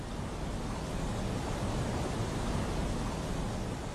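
Tsunami floodwater surging through a town: a steady, dense rushing rumble, heaviest in the low range, that swells in over the first half second.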